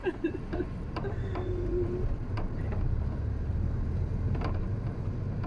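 Inside a car moving slowly through town: a steady low rumble of engine and road noise, with a few faint clicks.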